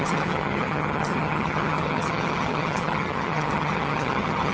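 Concrete mixer truck running steadily, its engine driving the turning drum as concrete is discharged down the chute.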